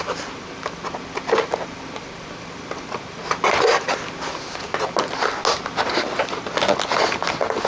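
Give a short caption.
A shipping package being unpacked by hand: packing material crinkling and tearing in irregular bursts, with scattered sharp clicks and knocks.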